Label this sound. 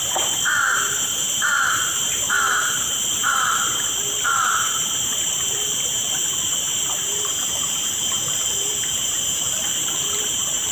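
bird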